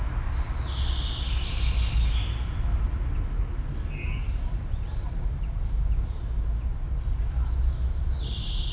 all the mornings of the ... - jul 8 2013 monday 07:03
Maribor, Slovenia, July 2013